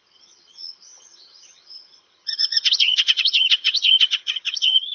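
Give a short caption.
A Hippolais warbler, the bird Indonesian keepers call 'cemblek kristal eropa', singing in fast, chattering, rapid-fire phrases.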